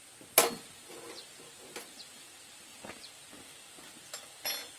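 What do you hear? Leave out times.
Scattered knocks and clinks of hand tools and metal parts being handled.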